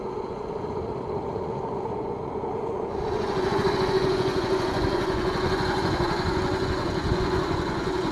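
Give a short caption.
A fishing boat's engine running steadily with an even hum.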